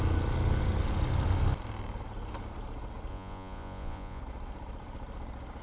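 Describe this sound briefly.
Vitacci Bashan BSR Raven 250 motorcycle running while ridden, with a loud low rumble on the microphone.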